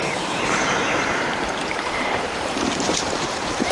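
River water flowing over rocks, a steady rush, with a few faint clicks near the end.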